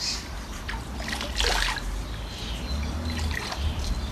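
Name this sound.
wind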